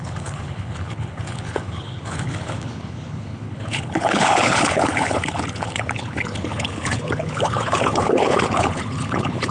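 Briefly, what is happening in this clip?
Catfish splashing and sloshing at the water's surface as they thrash and gulp, in irregular bursts with a few louder splashes.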